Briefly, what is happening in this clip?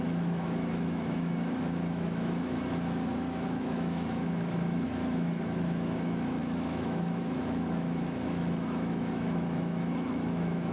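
Tour boat's engine running at steady speed, a constant low drone with a faint steady whine above it, over an even rush of noise.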